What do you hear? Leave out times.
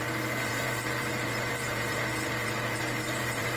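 Metal lathe running steadily with a motor hum, spinning a chainsaw cylinder in its chuck.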